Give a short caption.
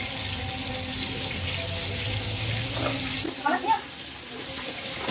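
Water running steadily in a kitchen, as from a tap.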